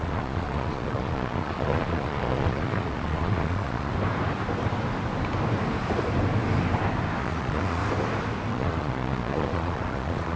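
Steady open-air background noise: a low rumble with hiss, and a faint high whine above it.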